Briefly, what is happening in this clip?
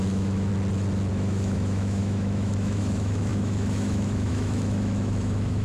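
Zodiac boat's outboard motor running under way in a steady drone.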